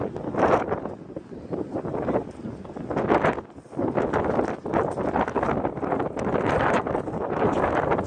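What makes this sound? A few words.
wind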